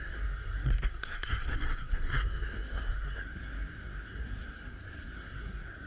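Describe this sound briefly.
Small open boat under way with its motor running.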